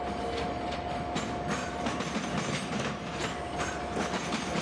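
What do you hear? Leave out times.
Electric multiple-unit trains, among them a Southeastern Class 465 Networker, running slowly over station pointwork with a steady high electrical whine.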